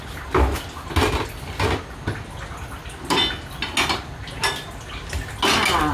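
Kitchen pots, dishes and utensils knocking and clinking, with about eight separate knocks a half-second to a second apart. The loudest clatter comes near the end.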